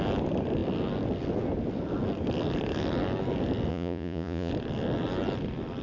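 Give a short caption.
RC aerobatic model airplane (an MXS) flying overhead, its engine and propeller running steadily with a pitch that rises and falls as it manoeuvres.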